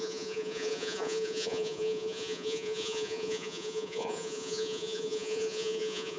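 Metal ice cream scoop scraping and knocking into hard-frozen beetroot ice cream in a plastic tub: a few short scrapes and taps over a steady mid-pitched hum.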